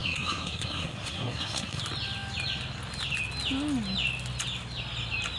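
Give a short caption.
Chickens: a constant rapid series of high, falling peeps, with lower clucking calls here and there.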